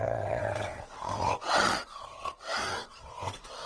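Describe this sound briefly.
A sequence of animal calls.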